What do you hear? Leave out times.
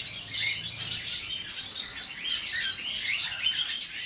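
A dense chorus of aviary birds, cockatiels among them, chirping and squawking over one another.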